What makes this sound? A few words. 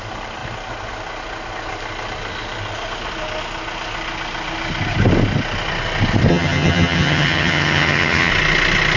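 vehicle engine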